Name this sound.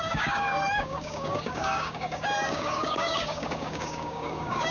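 chickens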